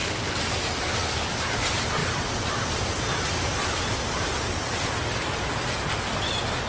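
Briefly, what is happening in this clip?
Thin clear plastic bag strip crinkling softly as it is handled and wrapped around a tree's roots, over a steady outdoor background with a few faint, short high chirps.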